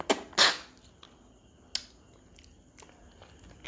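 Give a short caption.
A man eating curry and rice by hand: biting and chewing, with a run of short, sharp, wet mouth clicks.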